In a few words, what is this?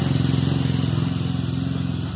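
engine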